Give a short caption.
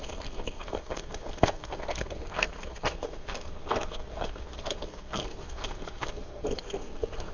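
Close-miked chewing of spicy tteokbokki: soft, chewy rice cakes and sauce worked in the mouth, heard as a dense run of quick wet clicks.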